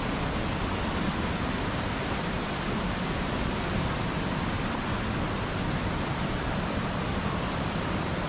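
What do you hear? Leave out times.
Waterfall-fed mountain stream rushing and splashing down small cascades over boulders, a steady rush of water.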